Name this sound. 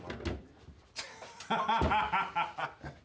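laughter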